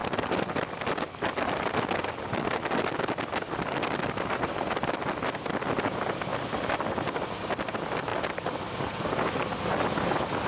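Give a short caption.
Motorcycle on the move: rushing wind over the microphone with the engine running underneath.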